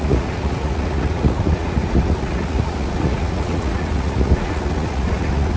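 Rain pouring steadily on wet pavement, as a constant hiss with a low, uneven rumble underneath.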